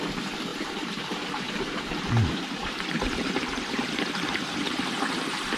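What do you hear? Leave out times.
Water from a mineral spring running steadily from the fountain spout into its stone trough.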